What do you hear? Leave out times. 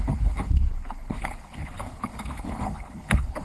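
Ocean whitewater rushing and splashing around a kayak paddling through surf, heard from a bow-mounted GoPro, with wind buffeting the microphone.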